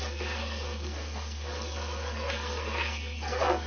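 Wooden spatula stirring a thickening flour-and-broth sauce in a nonstick skillet, with a faint sizzle from the pan, over a steady low hum.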